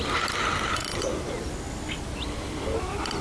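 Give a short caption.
Fixed-spool fishing reel clicking faintly in short bursts as a hooked carp is played on a loosely set clutch.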